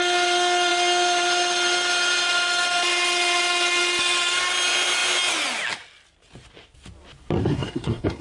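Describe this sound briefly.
Handheld CNC router (Shaper Origin) milling a rectangular opening in a board.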